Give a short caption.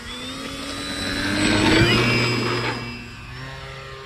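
Electric motor and propeller of an HSD-JETS Cessna 182 RC plane throttled up for takeoff.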